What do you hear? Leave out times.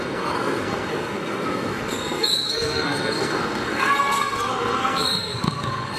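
Basketball game sounds in a large gym: crowd voices and shouts echoing through the hall, the ball bouncing on the hardwood floor with a few sharp knocks, and short high squeaks of shoes on the court.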